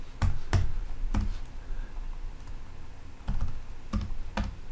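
Computer keyboard keystrokes typing out a short command: about eight separate, unevenly spaced key clicks with pauses between them.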